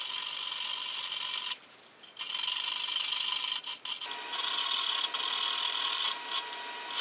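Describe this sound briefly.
Hand files rasping across a steel knife blade clamped in a vise, cleaning up around the ricasso. Short runs of file strokes come between pauses.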